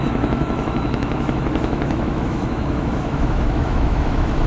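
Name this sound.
helicopter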